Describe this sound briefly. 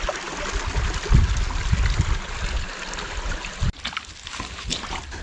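Water running through a break in a beaver dam, a steady trickling rush.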